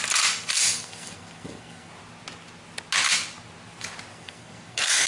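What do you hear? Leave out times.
Parts of a WE Glock 19 gas blowback airsoft pistol being handled and fitted together, with small metal and plastic clicks as a Maple Leaf inner barrel and hop-up set goes into the slide.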